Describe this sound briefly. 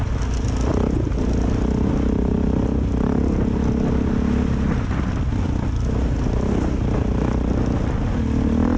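Trail motorcycle engine running under load on a rough track, its pitch rising and falling as the throttle opens and closes. Stones and the bike's chassis clatter and knock over the rocky surface.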